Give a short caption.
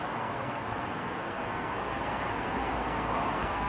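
City street traffic noise.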